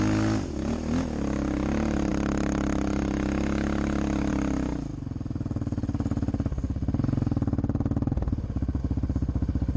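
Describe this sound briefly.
Sport ATV (quad) engine under throttle while riding over sand dunes, its pitch rising and falling with the throttle.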